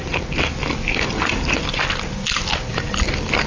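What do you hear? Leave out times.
Close-miked eating of barbecue pork rib meat torn off by hand: irregular chewing and wet mouth sounds with many sharp crunchy clicks at uneven intervals.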